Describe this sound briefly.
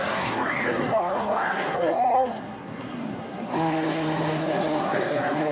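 Bomber-class stock car engines running past on the track, each engine note falling in pitch as a car goes by.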